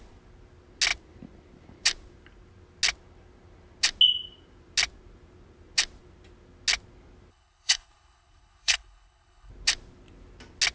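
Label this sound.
clock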